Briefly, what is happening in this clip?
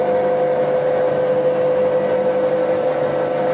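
Bäuerle spindle moulder switched on and running idle with a cutter on its spindle: the motor and spindle spin up to a steady whine.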